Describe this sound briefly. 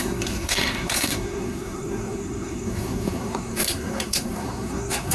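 Lego bricks clicking and clattering: plastic pieces being picked out of a pile and snapped together, in short scattered clicks and brief rattles over a faint steady hum.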